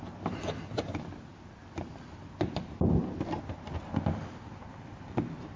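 Plastic trim-removal tool prying at a car's plastic trim and its clips: scattered small clicks and knocks, with one sharp louder knock about two and a half seconds in and another a second later.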